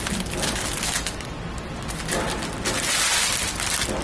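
Curly wig hair being handled and fluffed close by: a dry rustling crackle of many small clicks, with a louder swish about three seconds in.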